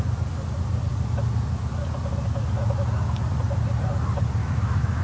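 Low, steady rumble of distant GE ES44DC diesel locomotives working a freight train.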